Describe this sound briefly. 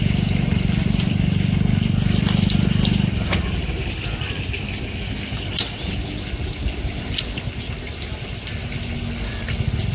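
A few sharp clicks and taps from a fishing rod, line and hook being handled.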